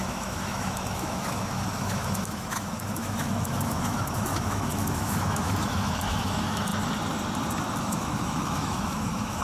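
A steady low rumble and hiss of open-air noise, with the soft hoofbeats of a horse trotting on sand arena footing.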